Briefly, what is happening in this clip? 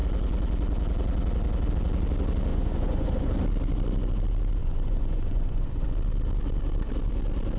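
Aprilia Caponord 1000 ETV motorcycle's V-twin engine running steadily, heard from on board as the bike rides along.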